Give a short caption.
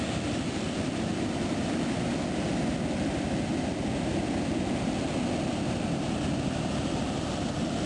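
Steady roar of ocean surf breaking on the beach.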